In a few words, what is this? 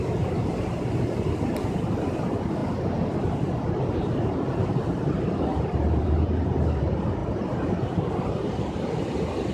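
floodwater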